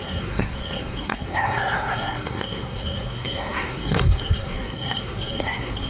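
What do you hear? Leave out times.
Insects chirring steadily in the field, with scattered rustles, soft thumps and sharp clicks from sweet potatoes being picked up off the soil and dropped into a cloth sack.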